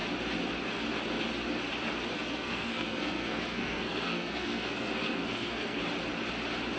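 Dishwasher running: a steady motor hum under a rushing, spraying noise, cutting off abruptly near the end.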